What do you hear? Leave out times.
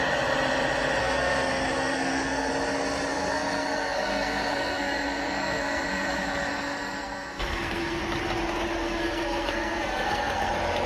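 Diesel engine sound of a Class 55 Deltic playing from a sound-fitted OO gauge model locomotive as it runs on the track, a steady engine note that slowly rises and falls.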